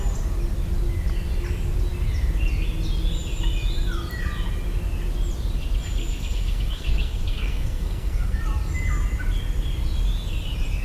Birds chirping on a lazy spring afternoon, at this natural getaway from the small city of Dessau. Recorded on Roland R-05.